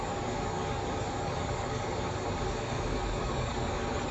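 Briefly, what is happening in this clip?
Original 2003 LG traction lift.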